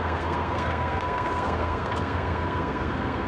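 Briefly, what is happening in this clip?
Amtrak Sunset Limited passenger train heard from inside a car as it pulls slowly out of the station: a steady low rumble and hum with a steady high whine over it, and faint clicks now and then.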